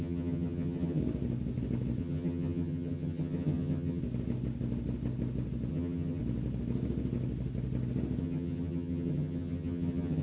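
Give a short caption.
A 2021 Moto Guzzi V7's air-cooled transverse V-twin runs through an Agostini short exhaust with the dB killers removed.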